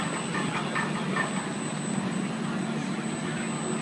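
A radio-controlled boat's brushless motor running at a distance on the water. It makes a steady thin high whine over a low, even hum, and the whine fades about halfway through.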